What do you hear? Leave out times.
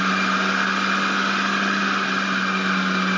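Chevrolet Cruze engine on a chassis dynamometer, held at about 5,500 rpm at the top of a full-throttle power pull.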